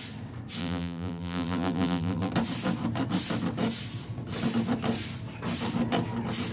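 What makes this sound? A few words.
scraping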